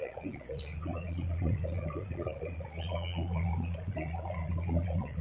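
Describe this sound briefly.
Shallow rocky stream flowing and gurgling over stones.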